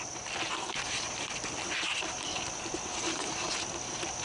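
Paper rustling and crinkling with light taps and scratches as a paper musket cartridge is rolled and folded around a wooden former on a wooden tabletop. The loudest rustle comes about halfway through. A steady high insect drone runs underneath.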